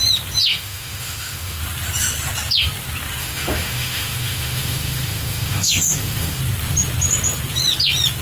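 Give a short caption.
Several small aviary birds calling: short, sharp downward-sliding notes and quick runs of high chirps, scattered irregularly, sometimes overlapping.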